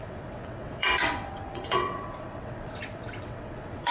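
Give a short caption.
Steel ladle clinking against a stainless steel pot.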